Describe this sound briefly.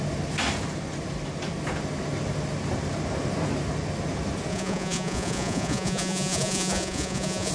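Indesit IDC8T3 condenser tumble dryer running mid-cycle: a steady motor and fan hum as the drum turns, with occasional clicks and a few brief bursts of hiss.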